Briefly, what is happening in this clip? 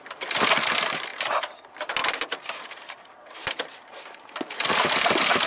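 Vintage V-twin motorcycle engine being started: it fires in short bursts.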